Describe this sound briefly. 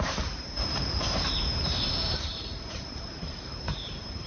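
A length of green bamboo dropped onto a leaf-covered dirt path.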